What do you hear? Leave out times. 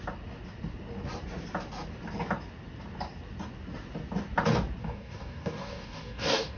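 Plastic parts of a Geberit concealed cistern's flush mechanism being handled and fitted through the service opening: scattered light clicks and rubbing, with a few sharper knocks.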